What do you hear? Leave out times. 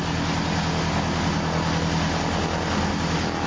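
Light aircraft's engine, run without its cowling, running steadily with the propeller turning, during the plane's first engine runs.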